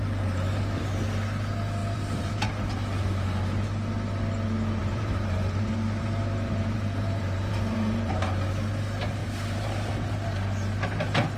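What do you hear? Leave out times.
Kobelco SK60-1 crawler excavator's diesel engine running steadily with a low hum.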